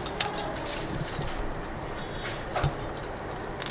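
Glass bangles jingling and clinking on a wrist as the arm moves over the counter, with scattered light kitchen clinks.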